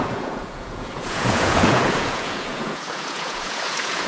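Small waves washing up on a sandy beach, the surf swelling about one and a half seconds in and then fading back.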